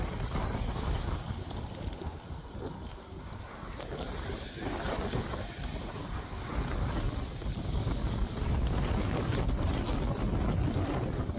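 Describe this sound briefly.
Wind buffeting the microphone, a low rumble that swells and fades, with scattered small clicks and knocks of something being handled.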